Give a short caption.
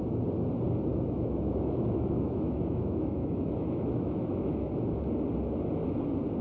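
Piston aircraft engines droning steadily.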